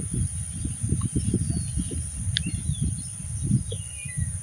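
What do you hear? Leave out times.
Rural pond-side ambience.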